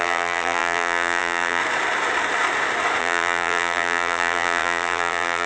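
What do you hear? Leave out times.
Handheld gas torch flame hissing steadily as it heats a copper pipe joint for soldering.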